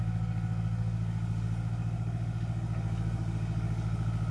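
Komatsu PC60 hydraulic excavator's diesel engine running steadily with an even, pulsing drone while the machine digs dirt.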